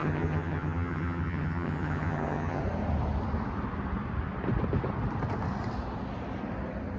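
Road traffic: cars and pickup trucks driving over a railroad crossing, a steady tyre and engine rumble.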